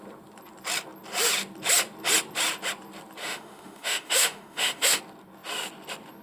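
Cordless drill driving screw-in studs into a rubber tyre's tread blocks in short trigger bursts: about a dozen brief whirs, starting about half a second in and coming every half second or so.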